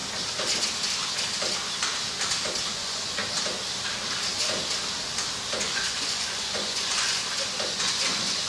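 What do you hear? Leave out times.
Intermittent lid plugging machine running.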